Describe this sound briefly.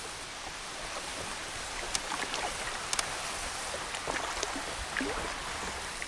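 Water lapping and splashing lightly against a canoe. A steady wash of water sound carries scattered small clicks and splashes.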